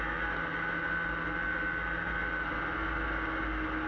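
A 1996 Arctic Cat Bearcat 340 snowmobile's Suzuki-built two-stroke engine running at a steady cruising speed, its whine holding nearly one pitch.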